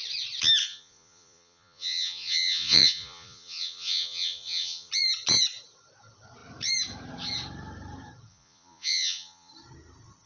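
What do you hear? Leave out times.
Sun conures squawking: a string of loud, shrill, harsh calls, singly or in quick runs of two or three with short pauses between.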